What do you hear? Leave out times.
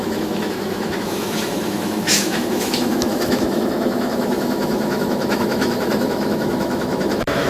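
Candy Superautomatic 98 washing machine running, its drum of wet towels turning with a steady mechanical hum and scraping rumble.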